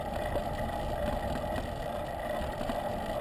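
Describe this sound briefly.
Steady wind and road noise from riding a road bicycle, picked up by a handlebar-mounted camera.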